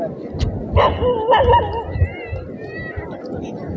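A dog barking about a second in, then giving a few short, high, wavering whines.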